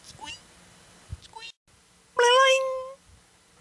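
A single short pitched call, like a cat's meow, about two and a half seconds in: it rises quickly at the start and is then held nearly level for most of a second. A few faint clicks come before it.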